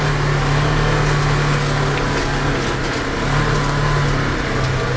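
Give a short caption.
Farm vehicle's engine running steadily, heard from inside the cab.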